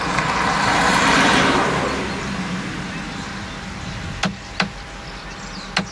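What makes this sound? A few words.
birds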